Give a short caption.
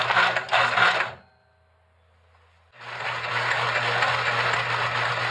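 Homemade motor-driven power hacksaw running: the electric motor hums steadily while the reciprocating blade saws through an aluminum bar with a rhythmic rasp on each stroke.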